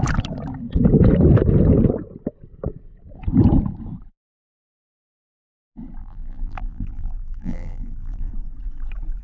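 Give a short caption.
Sea water slapping, splashing and gurgling around a camera held at the surface in choppy waves, the sound dulling and surging as it dips under and breaks out again.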